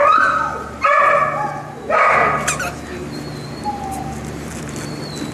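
Puppy barking: three sharp, high barks about a second apart, then it goes quiet.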